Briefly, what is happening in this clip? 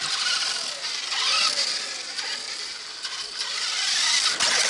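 XMODS mini RC car's small electric motor and gears whining, revving up and down again and again.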